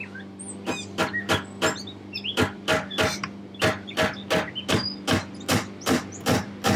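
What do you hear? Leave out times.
Claw hammer tapping a small nail into the pine trim of a wooden box.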